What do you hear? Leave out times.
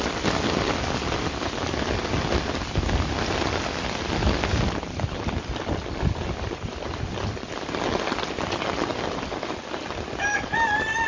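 Steady rain falling on concrete paving and potted plants.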